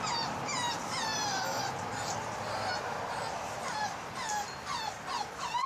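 Young puppies whimpering and yipping: many short whines that fall in pitch, overlapping, with one louder, longer whine near the end.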